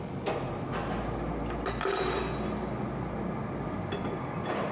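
Metal-on-metal clinks as a chuck key and a steel bar are worked in a lathe's jaw chuck, with one loud ringing clank about two seconds in and a lighter clink near the end.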